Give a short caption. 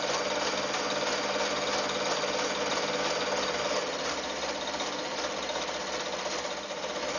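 Janome New Home 552 electric sewing machine running steadily, its needle stitching zigzag and decorative stitches through fabric, easing off briefly a few times.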